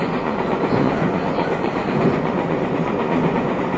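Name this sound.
electric train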